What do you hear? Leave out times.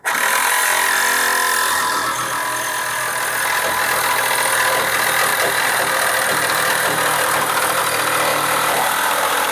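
Milwaukee M18 cordless reciprocating saw with a fine metal-cutting blade, cutting through a van's sheet-metal door panel around a corner of a window opening.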